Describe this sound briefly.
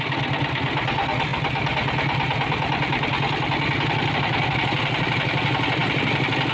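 Single-cylinder diesel engine of a homemade ledok dump truck running steadily under way, an even fast chugging heard close up from the open driver's seat.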